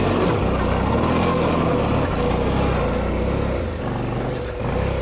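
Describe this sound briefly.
Motorcycle engine running, its sound growing gradually quieter, over a steady hiss.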